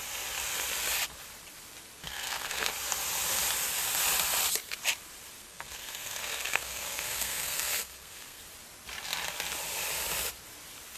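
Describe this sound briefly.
A hairbrush drawn down through the long hair of a mannequin head in about eight slow strokes.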